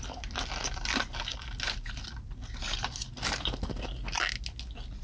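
Close mouth sounds of a person biting into and chewing a crispy fried fish sandwich: soft, irregular crunches and smacks.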